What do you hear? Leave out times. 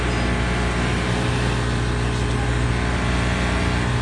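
A steady motor hum with a low drone and a whirring hiss over it, unchanging in level.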